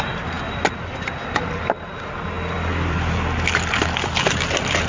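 Sharp clinks and knocks of drinking glasses and plastic cups being handled and set down on a vendor's cart, five distinct hits in the first two seconds. About two-thirds of the way in, a quick rattle of small clicks starts as a glass capped with a plastic cup is shaken to mix the lemonade.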